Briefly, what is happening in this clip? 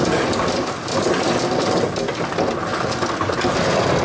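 Heavy rain falling steadily in a thunderstorm downpour.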